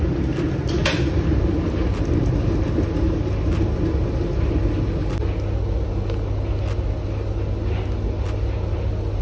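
A steady low mechanical rumble, with one sharp click about a second in.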